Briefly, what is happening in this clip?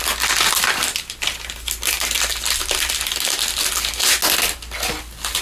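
Clear plastic bags crinkling and rustling as they are handled and pulled open, with irregular louder crackles.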